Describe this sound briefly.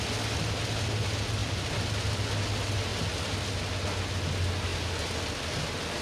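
Heavy rain beating on a car's roof and windscreen, heard from inside the cabin, over the steady low drone of the car driving on the wet road.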